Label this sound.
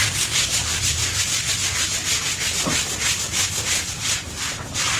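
floor scrubbing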